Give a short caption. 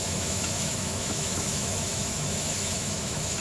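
Onions, tomatoes and fish frying in an oiled pan with a steady hiss, and a spatula scraping and tapping the pan now and then, over a steady low hum.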